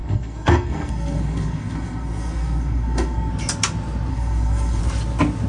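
A wooden door knocks shut about a second in, over a steady low hum; a few light clicks follow later.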